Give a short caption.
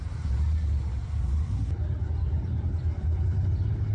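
Classic cars and hot rods cruising past at low speed, their engines running with a steady, deep rumble.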